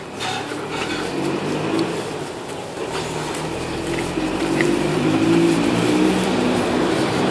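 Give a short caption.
Two puppies, an American Staffordshire Terrier and a small tan dog, play-fighting.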